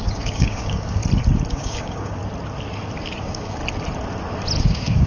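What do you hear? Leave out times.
Small wake waves from a passing push boat lapping and splashing at the canal bank, with wind gusting on the microphone.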